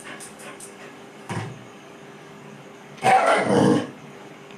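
A dog barking: one short bark about one and a half seconds in, then a louder, longer burst of barking about three seconds in, given while the dog crouches in a play bow.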